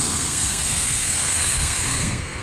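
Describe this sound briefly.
Road traffic noise as a car passes on the street, with wind buffeting the phone's microphone in low gusts.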